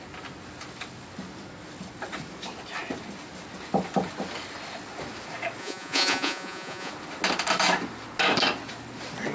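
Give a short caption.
Wooden knocks and clatter as the boards and beam of a large friction fire-drill rig are handled and fitted.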